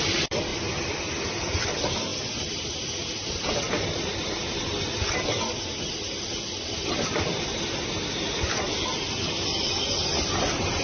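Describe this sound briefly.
HTGF-50 automatic tube filling and sealing machine running: a steady hiss of compressed air with mechanical clicks.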